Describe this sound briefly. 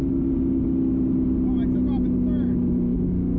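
Freshly rebuilt LS2 6.2-litre V8 with a Texas Speed MS3 cam in a Corvette Z06, heard from inside the cabin.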